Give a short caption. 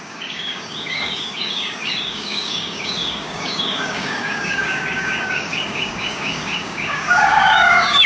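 Orange-headed thrush (anis merah) singing: four loud bursts of rapid, sharp, high notes.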